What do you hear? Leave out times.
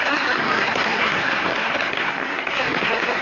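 Audience applauding, a dense steady clapping, with a few voices in the crowd.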